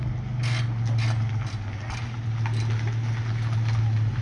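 Engine running steadily with a low, even hum, with light clicks and rattles over it.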